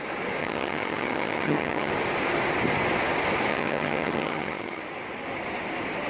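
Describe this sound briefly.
A large coach's diesel engine running steadily as the bus creeps slowly across the yard.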